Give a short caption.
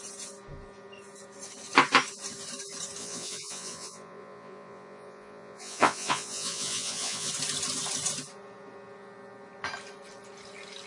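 Liquid being poured and stirred with a wooden spoon in a stainless-steel mixing bowl.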